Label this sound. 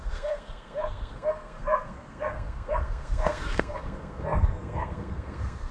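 animal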